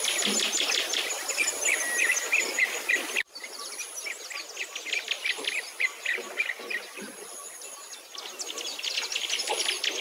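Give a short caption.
Insects and birds in farmland.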